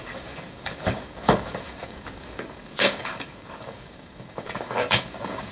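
A taped cardboard toy box being worked open by hand: a scattering of sharp clicks and snaps of card and tape giving way, the loudest about two and a half seconds in.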